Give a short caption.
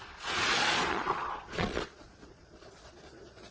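Foam-soaked sponges squeezed in soapy water: wet squelching with the fizzing crackle of suds, in two long stretches, with two sharp knocks in between.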